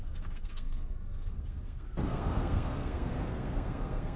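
A motor's low rumble with wind noise on the microphone; about two seconds in the wind hiss suddenly gets much louder and stays.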